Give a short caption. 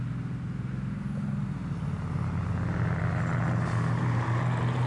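A passing road vehicle.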